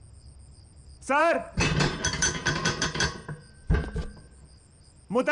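Crickets chirping at night: a faint, steady, high, finely pulsed trill runs throughout. A man's voice cuts in with short bursts of speech from about a second in, and again near the end.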